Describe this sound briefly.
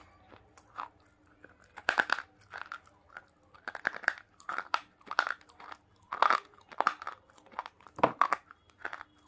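A person biting off and crunching pieces of a dry pink bar.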